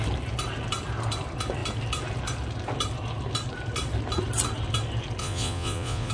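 Pork belly and potatoes for adobo sizzling in a pan, with irregular crackling pops several times a second over a low steady hum.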